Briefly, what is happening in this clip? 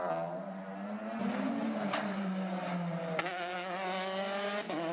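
Rally car engines at hard throttle and on the overrun.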